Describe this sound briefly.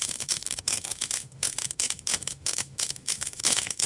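Hands squeezing and pressing slime and soft clay, a run of crackling clicks.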